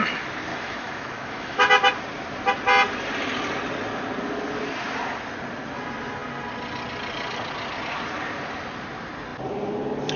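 A car horn giving three quick toots about two seconds in, then two more just under a second later. Underneath runs steady road and engine noise, heard from inside a moving car.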